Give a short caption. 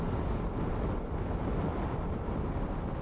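Wind rushing over the microphone of a BMW G310 GS single-cylinder motorcycle riding at road speed, with engine and road noise underneath as a loud, steady rush.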